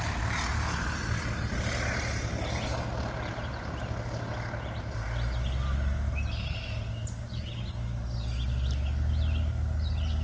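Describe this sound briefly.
Small single-engine floatplane droning in the distance as it comes in low over a lake to land, under a steady low rumble.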